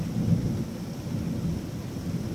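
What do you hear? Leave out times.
Rolling thunder during a heavy rainstorm.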